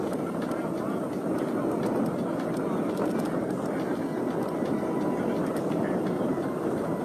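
Steady wind noise buffeting the camera microphone on a moving mountain bike, with tyres rolling over a dirt trail and faint scattered clicks and rattles from the bike.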